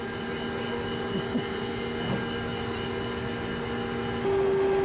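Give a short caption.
Steady machinery and ventilation hum inside a submarine, several fixed tones held throughout.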